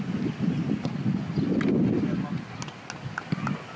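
Indistinct voices murmuring in the background, with one sharp knock about a second in as a football is kicked. A few short high-pitched sounds come through near the middle.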